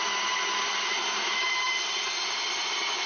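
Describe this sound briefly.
Portable band saw running steadily as its blade cuts through a rusty 11-gauge steel plate: a steady high-pitched whine over a hiss.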